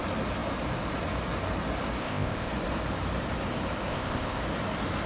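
Steady rushing of water spilling over a small concrete weir into a canal.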